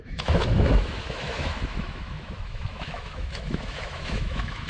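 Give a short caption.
A person jumping into the sea: a brief shout as he leaves the boat.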